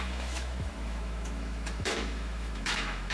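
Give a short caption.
Metal baking tray set down onto pastry on an oven rack.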